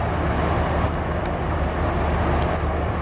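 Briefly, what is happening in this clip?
WAP-4 electric locomotive hauling a passenger train slowly past, a steady rumble and low hum of the engine and wheels.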